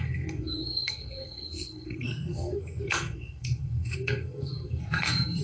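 Light plastic clicks and ticks from fingers and a small screwdriver working the screw-fastened battery cover of a toy RC rock-crawler car, with two sharper clicks about three and five seconds in. A steady low hum runs underneath.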